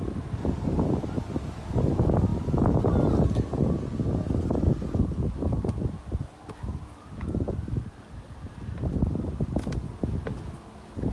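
Wind buffeting the microphone in uneven gusts, with a low rumble that rises and falls.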